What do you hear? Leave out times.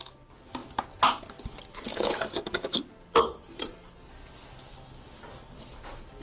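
A thin plastic water bottle crackling and clicking as it is handled and its cap twisted open. The sharp clicks come in scattered groups.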